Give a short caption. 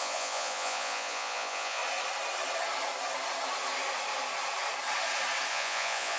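A narrow jet of water from a hose nozzle hisses steadily against a silk-screen mesh, washing the unexposed emulsion out to develop the stencil.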